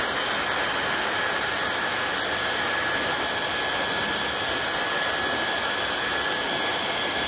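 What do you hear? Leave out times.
Hand-held hair dryer running steadily on wet hair: an even rush of blown air with a thin high whine from its fan motor on top.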